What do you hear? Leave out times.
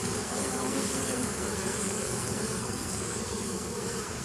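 Honey bees buzzing at the entrance of a nucleus hive: a steady hum of many bees. Now and then a single bee passes close, its buzz rising and falling in pitch.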